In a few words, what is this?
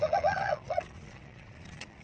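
rooster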